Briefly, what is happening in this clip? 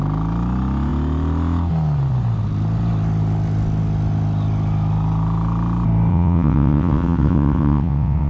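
Kawasaki W800 parallel-twin engine breathing through stainless headers and reverse-cone megaphone mufflers, accelerating through the gears.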